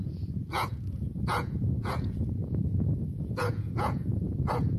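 German shepherd barking in short single barks, six times at uneven intervals, over a steady low rumble of wind on the microphone.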